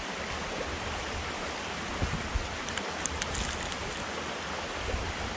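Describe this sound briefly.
Steady rushing of a small stream.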